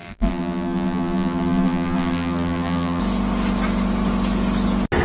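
Blackpool Railcoach 680 tram heard from inside its saloon: a steady, level mechanical hum with a clear pitch, which cuts in suddenly just after the start and breaks off sharply near the end.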